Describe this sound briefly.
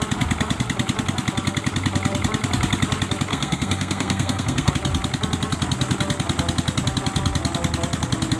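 Petter-type single-cylinder diesel engine running steadily under load, driving a coupled tubewell pump, with a rapid, even beat of firing strokes. Water gushes from the pump's outlet pipe into the pit beneath it.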